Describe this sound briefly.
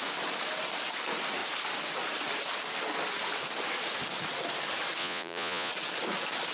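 Torrential rain pouring steadily onto a flooded street: a continuous dense hiss, flecked with the patter of individual drops.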